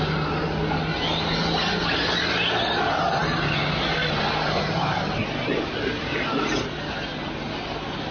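Steady hum of a small quadcopter drone's propellers, with the electric whirr of an RC crawler's motor moving over rough ground. The hum drops away about seven seconds in.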